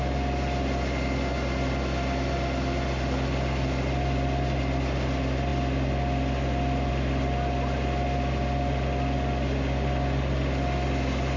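An engine running steadily at a constant speed, with no change in pitch or load.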